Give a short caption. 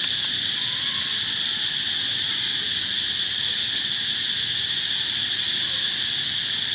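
Steady high-pitched insect chorus, one unbroken drone with no breaks.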